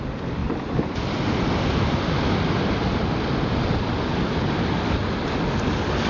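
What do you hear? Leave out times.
Ocean surf breaking on the beach, mixed with steady wind buffeting the camcorder microphone.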